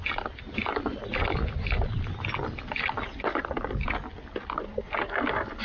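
Kayak and its mounted fishing rods rattling and knocking in quick, irregular clicks as it is hauled across sand, over a constant low rumble on the microphone.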